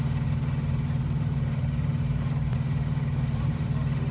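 Semi-truck diesel engine idling nearby, a steady low drone.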